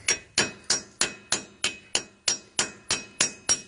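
A 22-ounce Estwing framing hammer striking metal in a steady run of about thirteen sharp, ringing blows, roughly three a second, stopping near the end: it is driving the steel block heater bushing into the freeze plug hole of a Kubota diesel engine block, where the fit has grown stiff.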